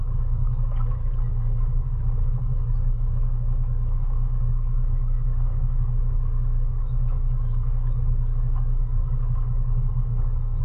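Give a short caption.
Mariner 20 hp outboard motor running steadily under way, a constant low drone that does not change in pitch or level.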